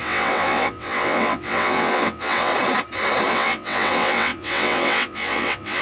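Turning tool cutting into a spinning stone pine blank on a wood lathe, in a run of short repeated cuts about one every three-quarters of a second, starting just under half a second in. The lathe motor hums faintly underneath.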